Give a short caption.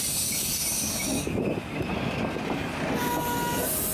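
Mark 3 passenger carriages rolling past on curved track: wheels squealing and screeching on and off, with short whistling tones and scattered clicks as the wheels cross rail joints.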